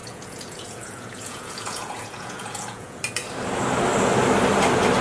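Water poured from a plastic bottle into a pan of chicken gravy, faint, with light splashing ticks. Two sharp clicks about three seconds in, then the gravy bubbling steadily in the pan, much louder.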